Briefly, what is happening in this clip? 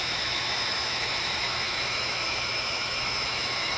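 Heat gun running steadily, its fan blowing an even rushing hiss of hot air with a faint steady whine, warming a rope of butyl headlamp sealant to soften it.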